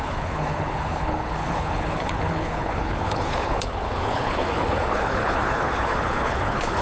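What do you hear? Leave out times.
Steady rush of riding wind on the microphone while cycling, mixed with car traffic passing on the adjacent road.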